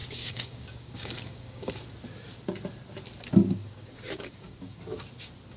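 Handling noise: scattered rustles and light knocks close to the microphone, with one louder thump a little past halfway.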